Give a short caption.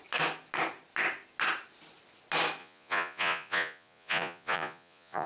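Wooden boards being handled, knocked and set down on a wooden workbench.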